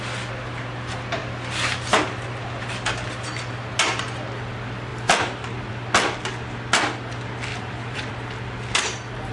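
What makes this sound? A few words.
tool knocking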